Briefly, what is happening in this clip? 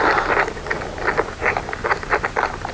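Close handling noise from fishing gear and a freshly caught snakehead on the line: scattered light clicks and rustles.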